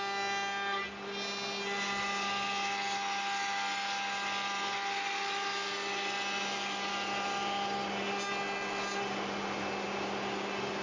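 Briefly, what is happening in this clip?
CAMaster CNC router spindle running at about 12,000 RPM while a surfacing cutter planes the face of a myrtle wood board: a steady whine over the hiss of the cutter in the wood.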